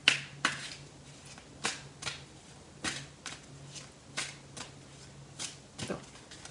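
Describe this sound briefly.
A deck of oracle cards being shuffled overhand by hand.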